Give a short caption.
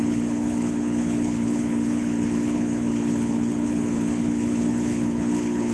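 Boat engine running at a steady cruising speed with an even drone, over water rushing and spraying along a wooden hull.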